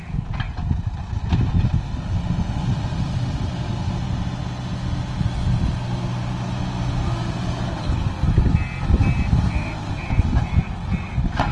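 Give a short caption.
JCB 3DX backhoe loader's diesel engine running steadily under load while it levels soil.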